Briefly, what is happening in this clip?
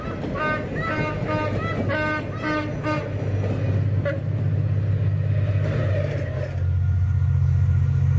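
Henschel diesel locomotive passing close at speed.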